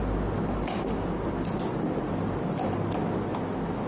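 Scissors snipping through a cardboard box sleeve: a handful of short, sharp snips, the loudest about a second in, all fairly faint.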